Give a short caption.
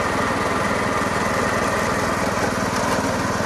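Small petrol engine of a homemade remote-control lawn mower running steadily as it mows through tall grass.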